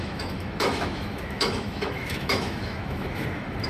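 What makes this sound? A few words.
hammer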